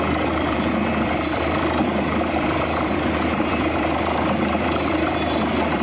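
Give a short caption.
Truck-mounted borewell drilling rig running, its engine and air-driven hammer drill making a steady, loud clattering din as it drills the bore.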